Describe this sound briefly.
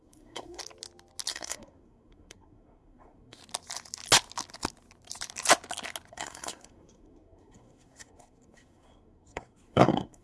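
A foil trading-card pack wrapper being torn open and crinkled in several short rustling bursts.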